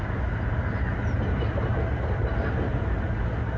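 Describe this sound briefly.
Jet airliner passing high overhead, its engines a steady, distant low rumble.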